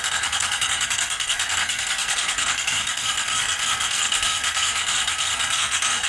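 Maruti Alto 800's three-cylinder engine being cranked on the starter with only cylinder 2 connected, giving a steady, rapid rhythmic churn without catching: cylinder 2 is not firing, which the mechanic thinks may come from faulty valves in the head.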